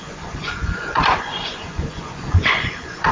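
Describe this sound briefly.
A handful of scattered, sharp computer mouse clicks.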